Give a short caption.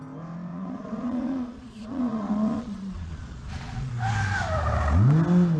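Ford Escort rally cars at full stage speed, the engine note revving up and dropping through braking and gear changes.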